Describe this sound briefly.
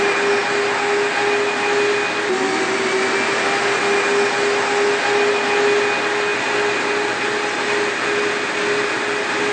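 Three-motor, dual-stage HEPA vacuum switched on.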